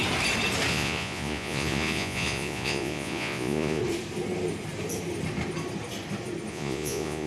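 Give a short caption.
Ghost train ride car rolling along its track, rumbling and clattering over the rail.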